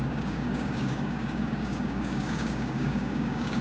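Steady low hum with a faint hiss: background room noise, with no distinct events.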